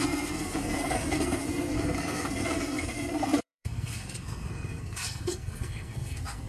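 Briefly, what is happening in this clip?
Busy street-food stall ambience: a steady traffic rumble with scattered clinks of utensils and dishes.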